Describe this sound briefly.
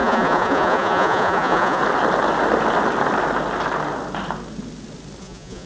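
Audience applauding in a snooker arena after a pot.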